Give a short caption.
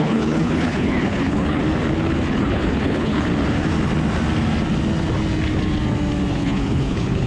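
Suzuki SV650's 645 cc V-twin engine under race load, heard on board.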